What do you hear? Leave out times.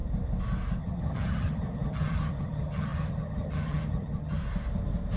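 Caterpillar 773B haul truck's diesel engine running as the truck backs up.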